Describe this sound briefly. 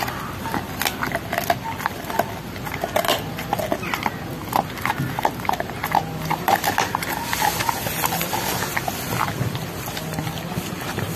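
Rottweiler gnawing a raw pork bone, its teeth cracking and crunching on the bone in irregular sharp snaps.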